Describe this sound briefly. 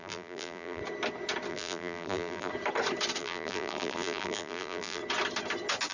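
Irregular knocks, taps and clatter from handling a fibreglass vanity module hung on a lifting strap, as it is worked into place and test-fitted. Under them runs a steady background hum.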